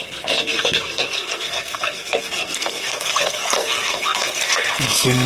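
Long metal spoon stirring and scraping in a hot metal karahi, clinking against the pan, which rings briefly after some strikes. From about three seconds in, milk is poured into the hot pan while the stirring goes on, with a thickening hiss.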